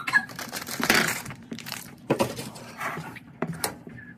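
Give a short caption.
Kitchen knife cutting hot dogs into pieces on a plate, the blade clacking against the plate in irregular taps.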